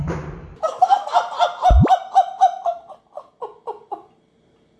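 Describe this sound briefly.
Laughter.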